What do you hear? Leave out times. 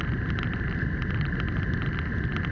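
A road vehicle driving at a steady speed: a constant low engine and road rumble with a steady high-pitched whine over it.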